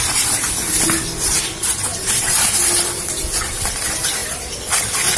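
Rustling and scraping of a Cordura fabric bow case as a hand handles it, with a few light knocks.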